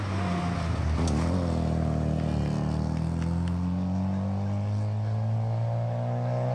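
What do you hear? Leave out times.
Classic rally car engine running hard on a stage.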